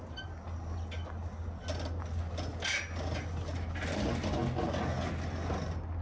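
Small rolling car chassis pushed by hand down steel trailer ramps and onto gravel: a sharp clank about two and a half seconds in, then crunching and rattling as the tires roll off the ramps onto the gravel, over a steady low hum.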